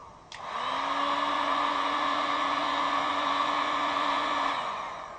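A hot-air heat gun's fan is blowing with a steady whine while it heats the screen to soften the glue under the glass. It winds down at first, clicks back on about half a second in, runs steadily for about four seconds, then winds down again near the end.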